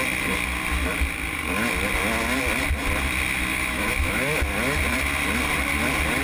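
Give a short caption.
Dirt bike engine running hard, its pitch rising and falling constantly as the throttle is worked and gears change, over a steady hiss.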